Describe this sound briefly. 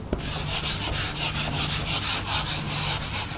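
Felt whiteboard eraser wiping a whiteboard clean in a run of quick back-and-forth strokes.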